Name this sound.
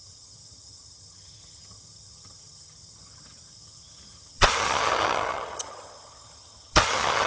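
pistol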